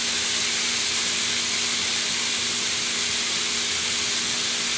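Pork belly cubes sizzling steadily on a hot electric griddle, with a faint steady hum underneath.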